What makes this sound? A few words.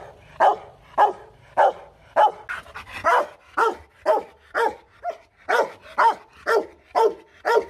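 dog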